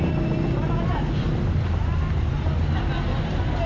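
Diesel dump truck engine idling with a steady low rumble, under the chatter of voices in a busy street.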